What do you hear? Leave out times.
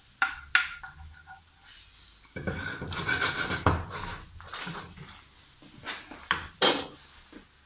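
A utensil stirring and scraping sauce in a nonstick frying pan, with scattered clinks and knocks against the pan.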